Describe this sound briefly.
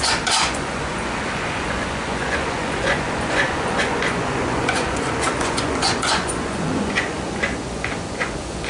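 Metal palette knife scraping and tapping against a painted board and palette while spreading paint: clusters of sharp clicks.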